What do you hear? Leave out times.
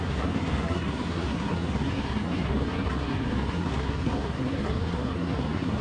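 Cub Cadet XT1 riding lawn mower's engine running steadily at a constant pace.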